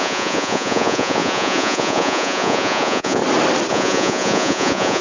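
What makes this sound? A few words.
rain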